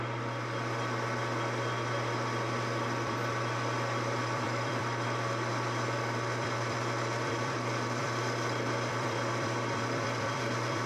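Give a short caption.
Metal lathe running with a steady motor hum while turning a billet aluminium part.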